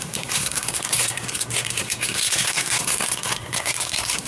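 Clear plastic packaging and thick die-cut paper ephemera pieces crinkling and rustling as they are handled, in quick, irregular crackles.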